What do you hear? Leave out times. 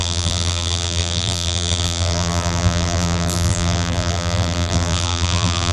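Steady outdoor background noise: a low hum under a high hiss.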